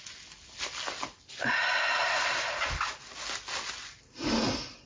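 Packaging being torn open by hand: a raspy tear lasting about a second and a half, amid light rustling and handling clicks of the wrapping.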